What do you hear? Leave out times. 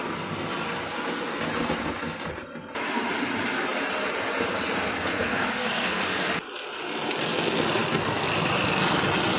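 Hornby OO-gauge model steam locomotive running around the layout: a steady hiss of electric motor and wheels on the track, with a faint hum underneath.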